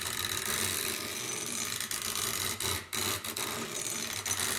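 Rapid, continuous ratchet clicking as the main nut of a Remington Model 8 barrel assembly is turned down with a tool against the spring-loaded ratchet piece. The clicking breaks off briefly a little past halfway, then carries on.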